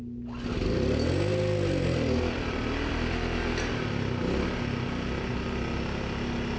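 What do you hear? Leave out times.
Ventilation fan running with a steady hum and a few light clicks.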